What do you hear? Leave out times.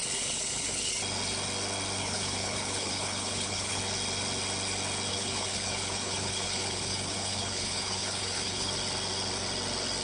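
Wood lathe running with a steady motor hum while a hand turning chisel shaves the spinning wooden horn. The cutting noise changes character abruptly several times.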